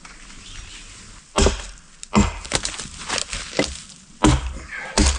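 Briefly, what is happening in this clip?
Wood being chopped.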